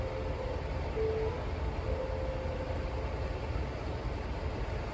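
Steady low rumble of railway platform background noise, with faint thin tones that come and go.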